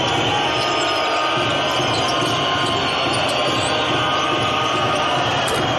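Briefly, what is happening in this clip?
Live basketball arena sound during play: steady crowd noise in a large hall, with a basketball being dribbled on the hardwood court.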